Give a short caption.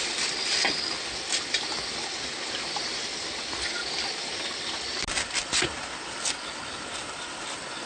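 A machete chopping bunches of green vegetable stalks held in the hand, the pieces dropping into a cooking pot.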